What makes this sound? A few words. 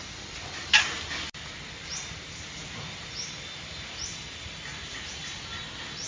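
bird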